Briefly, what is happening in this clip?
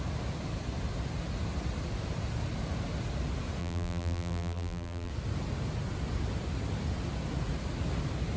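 Tall waterfall pouring into a pool: a loud, steady, even rush of falling water.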